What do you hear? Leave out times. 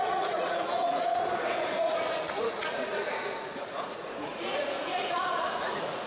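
People's voices calling out on and off in a large, echoing sports hall.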